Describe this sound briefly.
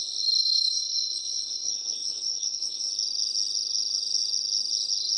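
Insects chirping: several high-pitched trills overlapping.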